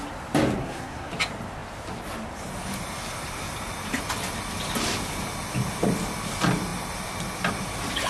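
A kitchen knife knocking on a plastic cutting board as squid is cut into pieces: one sharp knock about half a second in, another shortly after, then a few lighter taps, over a faint steady hiss.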